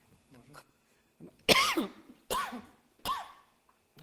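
A person coughing three times, a little under a second apart, the first cough the loudest, each trailing off lower in pitch.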